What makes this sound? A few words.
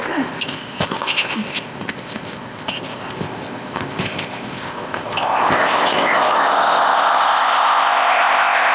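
tennis rally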